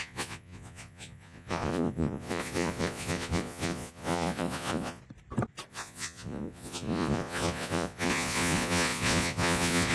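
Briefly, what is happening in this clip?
Close-up handling sounds: white plastic drawer dividers clicking and scraping as they are fitted into a metal drawer, and plastic snack and tea packets crinkling as they are set into the compartments, in a dense run of sharp clicks with thicker stretches of crinkling.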